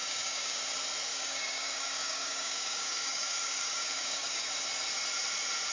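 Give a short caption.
Handheld craft heat tool (embossing heat gun) switched on and blowing hot air with a steady whir to heat-set and dry fresh glue. It starts suddenly at the outset and runs at an even level throughout.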